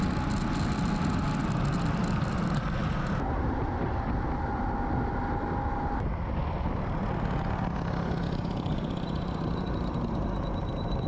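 Mini bike riding at full speed: heavy wind rush over the mounted camera with a thin motor whine. The sound changes abruptly twice, and a high whine rises slightly near the end.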